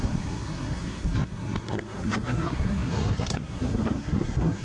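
Wind buffeting the microphone of a phone carried on a moving motorcycle, over the rumble of the motorcycle running; from about one and a half seconds in, sharper gusts and rustles break in.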